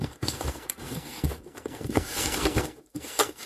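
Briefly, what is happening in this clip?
Cardboard shipping box being opened by hand: cardboard and tape tearing and rustling in irregular bursts, with a few sharp knocks as the flaps and lid are handled.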